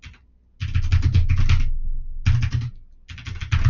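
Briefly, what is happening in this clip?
Typing on a computer keyboard: about five bursts of rapid keystrokes separated by short pauses.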